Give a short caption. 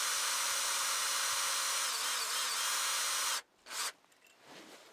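Cordless drill running at a steady speed, boring slowly into a broken-off screw threaded into the engine block.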